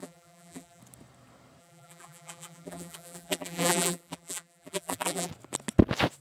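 Handling noise from a camera moved close over concrete: irregular rustles and clicks, a longer scraping rustle about three and a half seconds in, and a cluster of sharp knocks about five and a half seconds in, the loudest of them.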